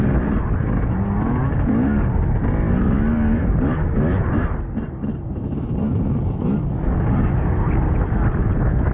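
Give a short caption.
TM 250 motocross bike's engine revving up and down as it is ridden round a dirt track, heard close from the rider's helmet.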